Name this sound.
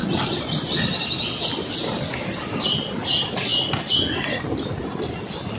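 bird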